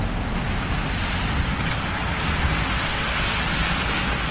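Outdoor ambience on a rainy walk: a steady hiss with a low rumble beneath. The hiss swells about halfway through and eases again near the end.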